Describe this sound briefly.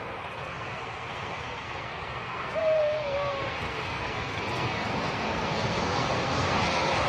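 Airbus A380's four Rolls-Royce Trent 900 turbofans as it lands and rolls out on the runway.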